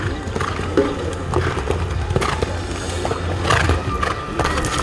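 Hoofbeats of a show jumper cantering on a sand arena, with louder thuds near the end as the horse jumps a fence.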